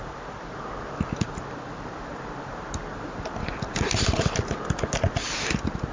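Typing on a computer keyboard: two key taps about a second in, then a quick run of keystrokes from about three and a half seconds in until near the end.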